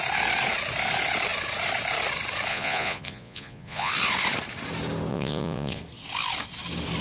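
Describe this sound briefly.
Homemade RC 6x6 truck running on gravel.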